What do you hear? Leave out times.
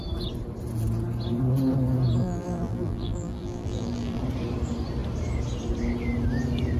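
Bumblebee buzzing.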